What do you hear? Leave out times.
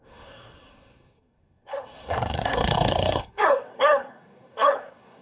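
A person snoring loudly.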